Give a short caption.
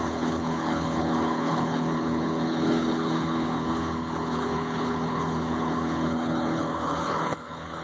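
Outboard motor running steadily under way, with water and wind rushing past the small open boat.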